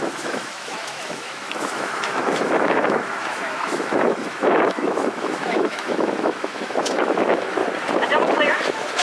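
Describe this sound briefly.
Wind buffeting the microphone in uneven gusts, with faint talking underneath.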